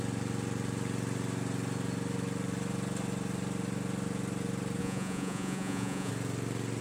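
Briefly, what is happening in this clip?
Riding lawn mower engine running steadily.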